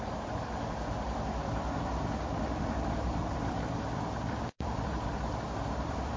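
2TE116UD twin-section diesel locomotive's V16 diesel engines running with a steady low hum as it creeps forward at low speed. The sound cuts out for an instant about four and a half seconds in.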